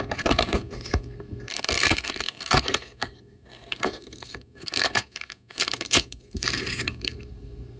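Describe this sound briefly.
Cardboard door of a Disney Doorables countdown box being torn open and a foil wrapper crinkled and pulled open, in many short irregular bursts.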